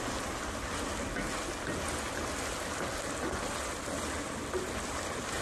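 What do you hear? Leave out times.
Ground beef and onion frying in a skillet, sizzling as it is stirred with a wooden spatula.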